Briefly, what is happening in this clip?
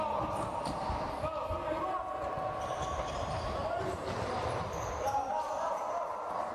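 Futsal being played in a sports hall: players' shouts and calls with repeated thuds of the ball being kicked and bouncing on the wooden floor, echoing in the hall.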